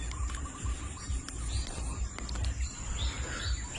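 Pond-side insect drone: a steady high-pitched buzz from insects, under a low rumble, with a few short chirping trills.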